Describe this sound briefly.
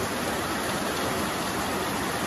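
Heavy rain falling steadily, an even rushing hiss.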